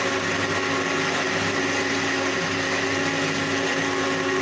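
Countertop blender running at one steady speed, blending diced watermelon and ginger with lemon juice and a little water into a drink.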